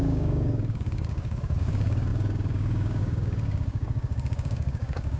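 Motorcycle engine running at low speed under the rider, a steady rapid beat of firing pulses as the bike is ridden slowly along a muddy, rutted dirt track.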